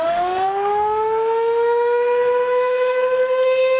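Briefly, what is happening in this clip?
American Signal T-128 rotating mechanical siren starting up and sounding the alert signal.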